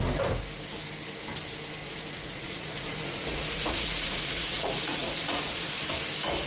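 Vegetables sizzling as they stir-fry in a frying pan on a gas hob, with a wooden spatula scraping and knocking against the pan every second or so. A loud thump and clatter comes right at the start.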